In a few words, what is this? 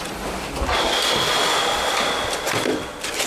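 rustling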